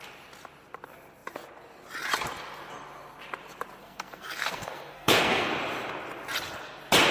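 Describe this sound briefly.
Wrist shots with a Bauer Nexus Geo hockey stick: about five sharp cracks of stick and puck hitting.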